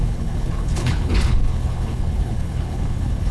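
A steady low hum in the background, with two faint brief soft sounds about a second in.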